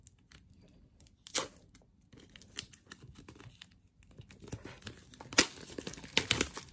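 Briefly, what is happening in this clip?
Plastic shrink-wrap being torn and peeled off a paperback manga volume.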